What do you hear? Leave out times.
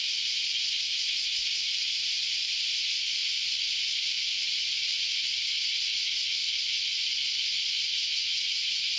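A dense chorus of many cicadas singing together in the trees: a steady, high-pitched, unbroken buzzing hiss at an even level.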